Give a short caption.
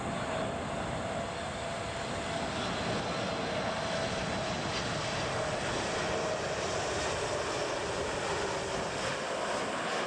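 Boeing 747-8 freighter's four GEnx turbofan engines passing low overhead on final approach.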